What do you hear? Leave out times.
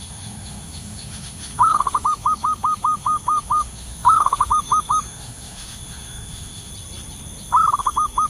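Zebra dove (perkutut) singing.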